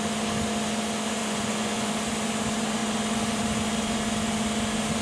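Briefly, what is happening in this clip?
Truck-mounted crane's diesel engine running at a steady speed, a constant hum while the crane holds its load in the air.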